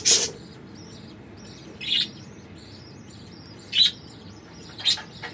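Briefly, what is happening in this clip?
Budgerigars chirping in the nest: scattered short, high chirps.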